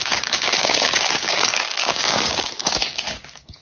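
Foil wrapper of a trading-card pack crinkling as it is opened and crumpled, dense crackling that stops about three and a half seconds in, leaving a few faint clicks near the end.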